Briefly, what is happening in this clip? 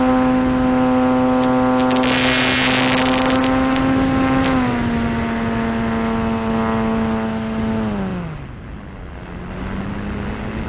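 Onboard sound of an RC T-28 Trojan model plane's motor and propeller: running low.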